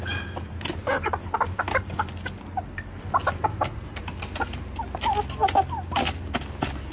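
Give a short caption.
A flock of chickens clucking softly while they peck grain from a plastic tub. Many quick, sharp taps of beaks striking the grain and the plastic are heard, with short clucks scattered among them.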